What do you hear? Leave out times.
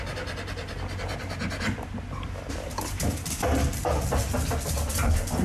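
Corgi panting, with scattered sharp clicks and taps on a tile floor.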